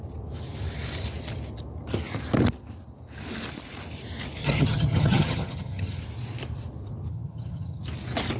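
Handling noise and rustling leaves as the phone is pushed through guava foliage: one sharp knock about two and a half seconds in, then a stretch of scraping, rustling leaves around five seconds in.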